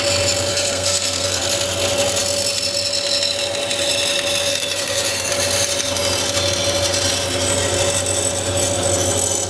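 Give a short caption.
Bandsaw running with a steady hum while its blade cuts through cured carbon fiber laminate, trimming the flash off a molded part. The cutting is a continuous high hiss that rises and falls as the part is fed.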